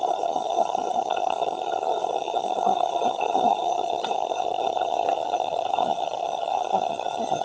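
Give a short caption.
Underwater ambience picked up by an Insta360 X3 camera's built-in microphone on the sea floor: a steady muffled noise with scattered irregular clicks and pops.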